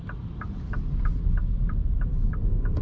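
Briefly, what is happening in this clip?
Cabin sound of a 2021 MINI Cooper S E ALL4 Countryman plug-in hybrid on the move: a steady low road and drivetrain rumble.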